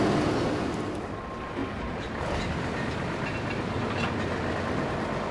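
Heavy waste-processing machinery running steadily, with shredded refuse spilling off a discharge conveyor onto a heap; the noise drops a little after about a second and then holds even.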